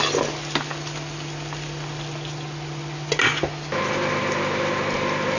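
A glass lid clatters onto a stainless steel pot of boiling meat, followed by a low steady hum with faint bubbling. A single sharp clink comes about three and a half seconds in.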